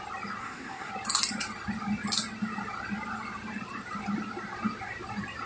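Clear polythene bag crinkling as it is handled and folded, with two short, sharp crackles about one and two seconds in.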